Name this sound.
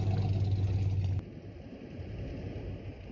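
truck engine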